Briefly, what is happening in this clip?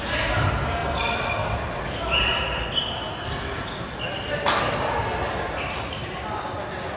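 Court shoes squeaking on a wooden badminton floor in a large echoing hall.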